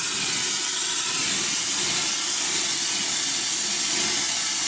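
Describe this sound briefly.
Liquid nitrogen hissing as a NitroCream G6 ice cream machine's dispenser feeds it into the mixing bowl to freeze the ice cream mix.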